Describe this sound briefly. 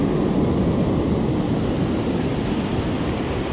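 Ocean surf breaking and washing up the beach in a steady, loud rush, with wind rumbling on the microphone.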